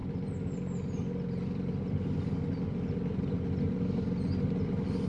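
Johnson 9.9 hp outboard motor running steadily, an even low hum.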